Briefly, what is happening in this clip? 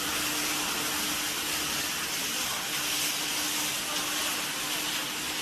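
Popcorn sugar-coating machine running: a steady motor hum under a continuous hissing rustle of coated popcorn being churned in the coating pan.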